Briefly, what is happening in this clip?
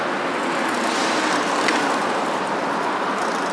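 Steady wash of road traffic on a busy city street, swelling briefly as a vehicle passes closer.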